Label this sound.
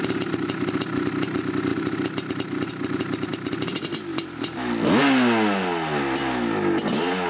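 dirt bike engine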